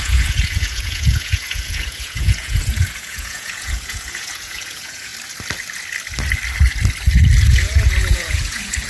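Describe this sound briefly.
Small trickle of water running down rocks, faint and steady.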